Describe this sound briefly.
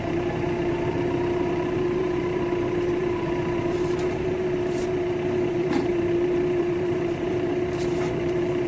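A vehicle engine running steadily.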